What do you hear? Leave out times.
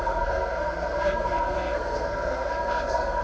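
Mitsubishi Lancer Evolution VII Group A rally car's turbocharged four-cylinder idling steadily at a standstill, heard from inside the cabin.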